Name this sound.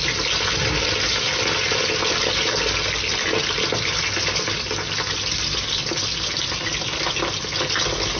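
deep frying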